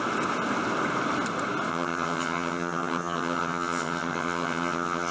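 Whitewater rushing steadily over a river ledge and churning through a standing surf wave, a continuous even rush with a few small splashes on top.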